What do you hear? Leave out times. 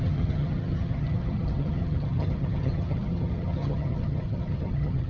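The 2-litre engine and drivetrain of a 1956 Land Rover Series 1 86-inch station wagon, heard from inside the cab while driving.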